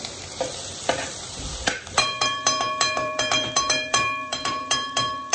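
Food sizzling in a wide metal pan. From about two seconds in, a metal slotted ladle strikes the pan in a quick rhythm of about three to four hits a second, each hit leaving the metal ringing.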